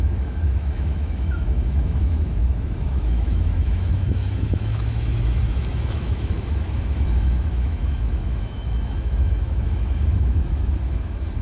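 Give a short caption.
Low, steady rumble of a VIA Rail passenger train passing at a distance.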